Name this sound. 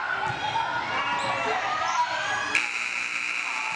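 buzzer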